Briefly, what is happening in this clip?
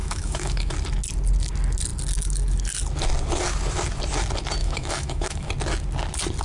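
Close-miked eating: steady chewing and biting with many short crunches, a few louder crunches standing out, from a person eating spicy luosifen rice noodles and crisp fried pieces.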